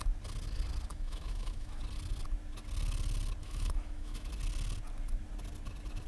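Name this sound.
pencil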